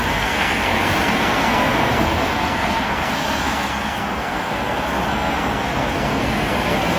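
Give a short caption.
Steady city street noise: a continuous rumble of road traffic.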